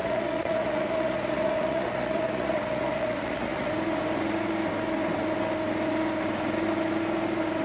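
Small gasoline engine of a walk-behind trencher running steadily at a constant speed, loud and close.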